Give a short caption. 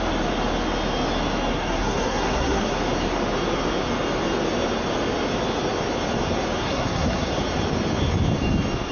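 TEC Charleroi light-rail tram pulling out of an underground station and running off down the line: a steady rumble throughout.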